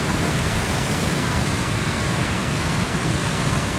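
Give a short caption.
Pacific surf breaking on a basalt rock shore: a continuous, dense wash of noise with no separate crashes standing out.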